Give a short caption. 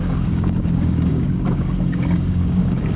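Jet ski engine running at a steady idle, its low drone drifting slightly in pitch, with four brief bursts of noise over the top.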